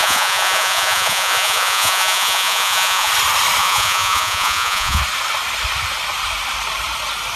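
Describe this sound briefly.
Model train of two A4 steam-outline locomotives and a long rake of coaches running past on garden-railway track.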